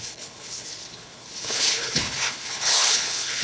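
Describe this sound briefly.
A person crawling back under a pickup on a garage floor: scattered light knocks and clicks.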